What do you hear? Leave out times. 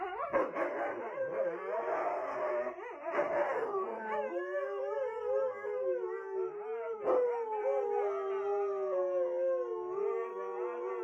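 Several Siberian huskies howling together.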